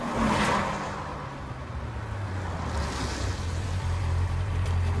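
Motorcycle engine idling, a low steady hum that grows louder toward the end, with a vehicle whooshing past about half a second in.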